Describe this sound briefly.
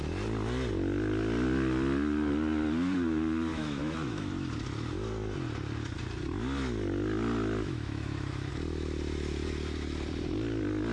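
450cc single-cylinder four-stroke motocross bike ridden hard, its engine revs climbing and dropping over and over as the rider accelerates, shifts and backs off through the track's turns.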